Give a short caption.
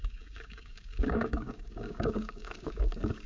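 Muffled underwater sound of water moving around a camera's waterproof housing, with frequent small knocks and clicks.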